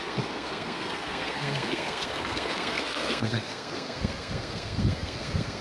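Shallow rocky stream running, a steady rush of water, with a few dull thumps in the second half.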